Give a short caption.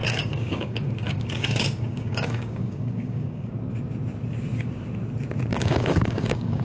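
Paper and plastic sheets rustling and sliding on a desk as a pencil drawing is handled, with pencil scratching and scattered sharp taps and knocks.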